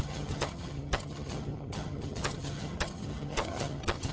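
Scoped AR-style semi-automatic rifle fired in a rapid string, about two sharp shots a second, each with a short echo.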